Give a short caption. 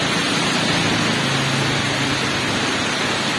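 Heavy rain pouring down steadily onto a wet road, a dense even hiss.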